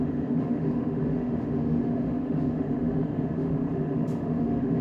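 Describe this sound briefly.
Steady mechanical hum of a running appliance.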